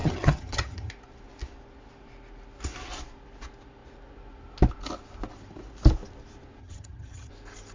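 A cardboard trading-card box being handled on a table: a few sharp knocks and taps as it is moved and set down, with light rustling between them. Near the end, a marker scratching on the box lid.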